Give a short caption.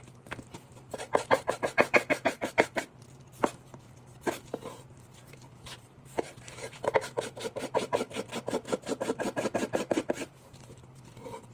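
Chef's knife dicing roasted kielbasa on a wooden cutting board.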